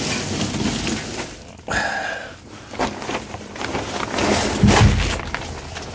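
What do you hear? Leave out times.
A person crawling over plastic sheeting on a crawlspace floor: irregular rustling, crinkling and scuffing as the body and hands drag across it.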